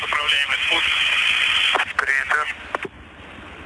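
A voice on the spacecraft radio loop, narrow and hissy like a radio channel, speaking for about three seconds; after that only the channel's steady hiss.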